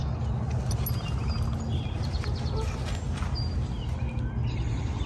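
Footsteps of a walker and a dog crunching and rustling through dry fallen leaves, as scattered irregular clicks with one sharper snap about a second in, over a steady low rumble. A few faint short bird chirps come through.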